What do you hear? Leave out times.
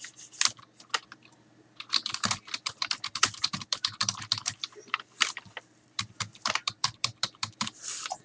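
Typing on a computer keyboard: rapid key clicks in uneven runs.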